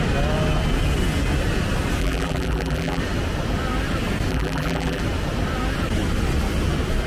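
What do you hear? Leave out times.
Steady outdoor wash of sea surf breaking on rocks, mixed with wind on the microphone, with faint voices of people nearby.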